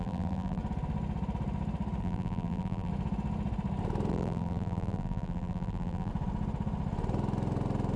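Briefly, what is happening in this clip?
Sprint go-kart engine running steadily under throttle, its pitch shifting a little with the revs.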